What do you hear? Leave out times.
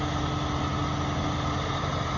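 A large John Deere four-wheel-drive tractor's diesel engine running steadily under load as the tractor pushes chopped silage up a pile with its front blade.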